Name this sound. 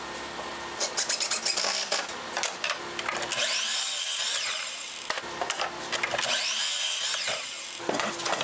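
miter saw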